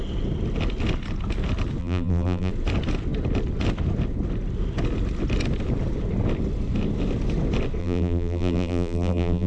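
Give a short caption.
Wind buffeting the microphone of a camera riding on a moving bicycle: a loud, steady, low rumble.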